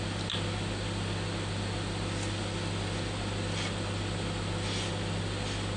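Steady low electrical hum with faint hiss from the running bench equipment, with one light click about half a second in as a hand works the signal generator.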